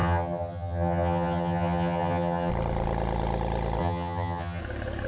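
Porsche Macan with an ARMYTRIX valved cat-back exhaust on a cold start: the start-up flare falls away in the first second, then the engine holds a steady fast cold idle. About four and a half seconds in, the idle drops to a lower, slightly quieter note.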